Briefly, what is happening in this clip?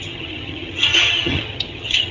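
Hairdressing scissors snipping a child's hair.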